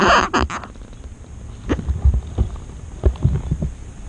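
Handling noise from a phone microphone pressed against a shirt: a short rustling burst at the start, then scattered low thumps and scuffs.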